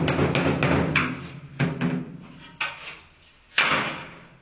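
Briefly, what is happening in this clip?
Rubber mallet striking a large ceramic floor tile over and over to bed it down into fresh cement mortar.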